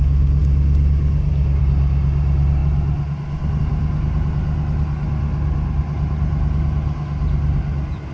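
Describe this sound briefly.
Pickup truck's engine running at low speed, heard from inside the cab with the window open.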